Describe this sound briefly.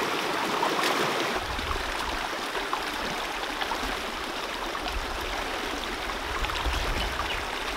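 Shallow stream running over rocks, a steady rushing babble of water.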